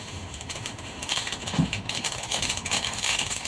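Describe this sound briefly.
Metal cookware clatter.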